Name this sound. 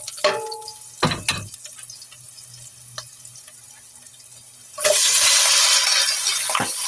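frying chicken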